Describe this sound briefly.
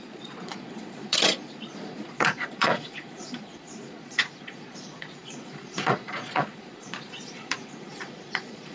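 Scattered small clicks and metallic taps of a screwdriver and parts being handled on a DeWalt angle grinder's housing while it is taken apart and put back together.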